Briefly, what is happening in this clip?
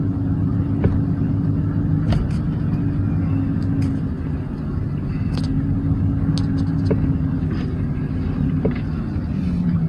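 Car driving, its engine hum and tyre and road noise heard from inside the cabin, steady with a few small clicks and rattles.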